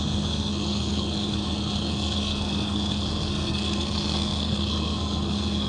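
Steady drone of welding-shop machinery running, a constant low hum with a hiss over it.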